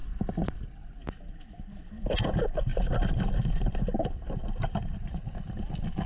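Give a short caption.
Underwater sound from a spearfishing diver's camera: a low water rumble with scattered clicks and crackle.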